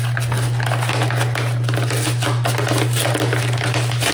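Paper envelope being opened and handled, with irregular crinkling and rustling and a sharper crackle near the end, over a steady low hum.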